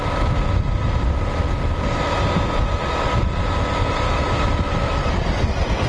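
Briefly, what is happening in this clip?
K-Lion Santa 200 quad bike's engine running steadily at cruising speed with a high whine.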